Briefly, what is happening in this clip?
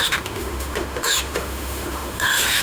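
Metal spoon stirring and scraping ivy gourd chutney in a kadai over a sizzling fry.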